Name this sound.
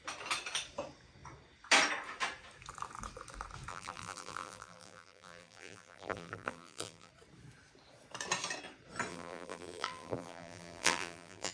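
cutlery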